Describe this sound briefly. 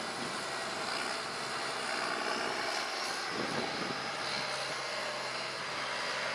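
McCormick ZTX 260 tractor's diesel engine running steadily under load while pulling a five-furrow reversible plough.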